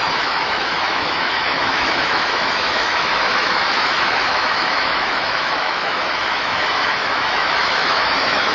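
Steady, even hiss from an outdoor security camera's microphone, with no distinct events.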